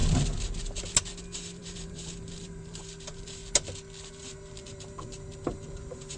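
Jabiru LSA-55 light aircraft engine being shut down after taxiing in, running down and falling quiet over about a second and a half. A faint steady hum and three sharp clicks follow in the cockpit.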